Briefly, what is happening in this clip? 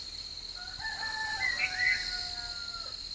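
Roosters and other birds calling.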